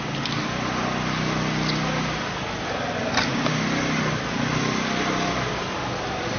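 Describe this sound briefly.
A steady low engine-like hum that swells and fades, with a few sharp knocks of a knife against the fish and cutting board.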